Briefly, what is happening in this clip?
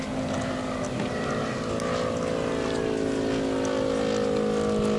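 Radio-controlled aerobatic model plane flying overhead.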